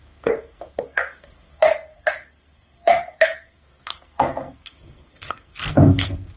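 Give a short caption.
Silicone spatula stirring wet slime in a bowl.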